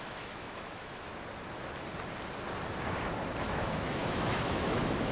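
Ocean surf: a wave building and breaking as a rushing noise that swells louder in the second half.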